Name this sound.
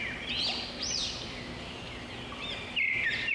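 bird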